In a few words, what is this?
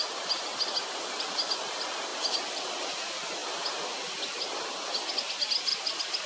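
barn swallow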